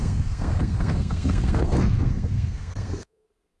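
Loud wind blasting the microphone of a camera mounted on a windsurf rig moving at speed through breaking waves, with water rushing and splashing under it. It cuts off suddenly a little over three seconds in.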